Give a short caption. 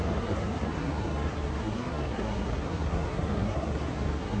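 Push tug's diesel engine running with a steady low rumble as it pushes a loaded barge, mixed with wind buffeting the microphone.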